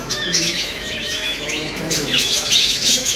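Birds chirping in a loft, many quick high calls overlapping throughout, with lower wavering cooing underneath.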